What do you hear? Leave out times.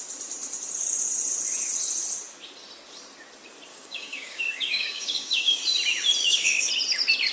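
Outdoor nature ambience: birds singing in short chirping, warbling phrases.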